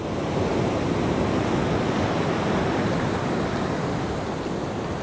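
Sea surf washing ashore: a steady rushing of waves that swells in over the first half second and holds without any clear breaks.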